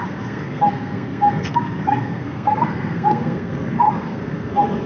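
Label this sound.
bird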